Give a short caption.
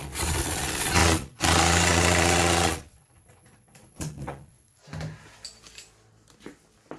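Power driver running in two short bursts.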